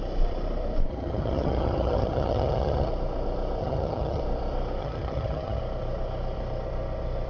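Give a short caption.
Tractor engine running steadily.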